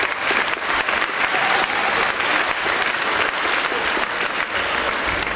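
Audience applauding: dense, steady clapping of a large crowd in a concert hall.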